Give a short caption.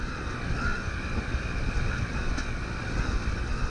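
Dirt bike engine running under load on a rough trail, heard from the bike itself, rising and falling with the throttle, with rattling and clatter from the bike over the bumps.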